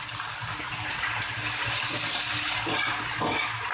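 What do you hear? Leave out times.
Slotted metal spatula scraping and knocking irregularly against a wok while stir-frying pea eggplants, chillies and anchovies, with some brief metallic ringing and a hiss of frying at times.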